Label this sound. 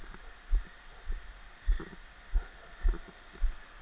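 footsteps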